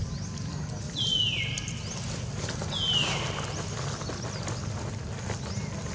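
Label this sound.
animal call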